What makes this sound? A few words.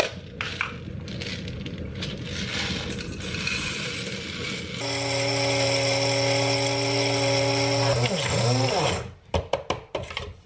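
coffee grinder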